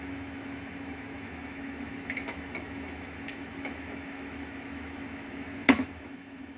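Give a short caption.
Scattered knocks and clinks of kitchen utensils and cookware over a steady hum.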